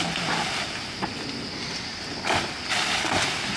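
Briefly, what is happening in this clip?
Leafy branches and twigs snapping off with about five sharp cracks as they are pulled and broken for animal fodder, over a steady high-pitched drone.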